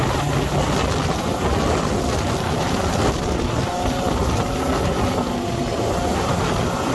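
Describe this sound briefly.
Sandrail engine running under load.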